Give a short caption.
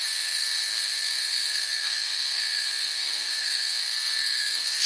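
Night insects: a steady high-pitched drone.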